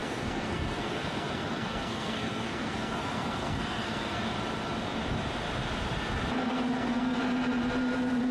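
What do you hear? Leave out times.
Boeing 737-800's twin CFM56 turbofan engines running up to takeoff thrust as the airliner starts its takeoff roll.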